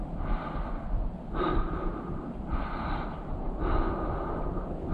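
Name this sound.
breathing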